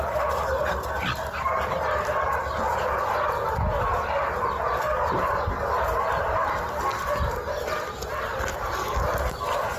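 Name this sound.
dog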